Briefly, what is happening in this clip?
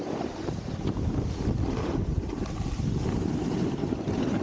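Snowboard sliding and scraping over hard, icy snow, a continuous rough rush mixed with wind noise on the camera microphone.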